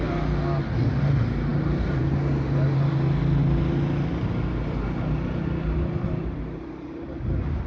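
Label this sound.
car engine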